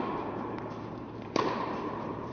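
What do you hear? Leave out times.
Tennis rally.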